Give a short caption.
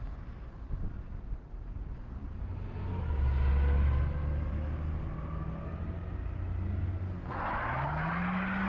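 Peugeot 206 CC car engine running.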